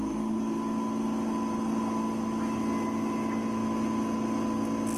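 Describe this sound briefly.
CNC wood lathe running.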